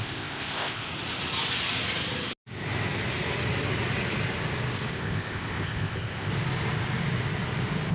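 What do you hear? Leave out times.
Steady outdoor street ambience.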